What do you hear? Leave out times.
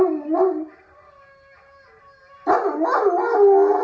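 Irish wolfhound howling while lying down: three long, drawn-out howls with short breaks for breath. The first sinks slowly in pitch, and the last wavers up and down.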